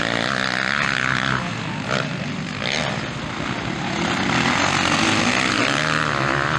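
Motocross dirt bike engines revving hard as riders accelerate, the pitch rising and falling with the throttle; loud at first, easing off after about a second and a half, then building again from about five seconds in.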